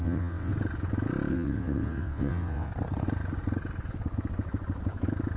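Dirt bike engine running as it is ridden, with a fast, even firing beat.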